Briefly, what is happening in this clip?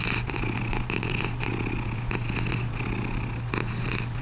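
A domestic cat purring continuously, a steady low rumble.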